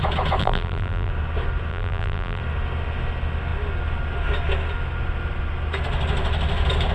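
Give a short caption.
Railway track-maintenance machine's engine running steadily with a low hum.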